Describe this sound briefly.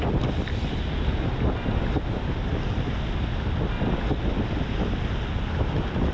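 Strong wind buffeting the microphone in a steady rumble, with waves washing against the rocks of a seawall.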